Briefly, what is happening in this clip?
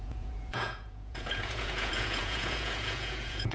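A spoon knocking against a ceramic bowl and yogurt pot, several sharp clinks in a row, as skyr is scooped out.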